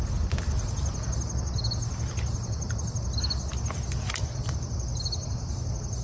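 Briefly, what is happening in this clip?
Insects chirping in late summer: a steady pulsing trill.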